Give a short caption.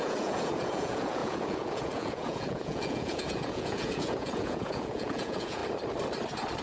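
Passenger train running at speed, heard from an open carriage door: a steady loud rush of wheels on rails with clickety-clack.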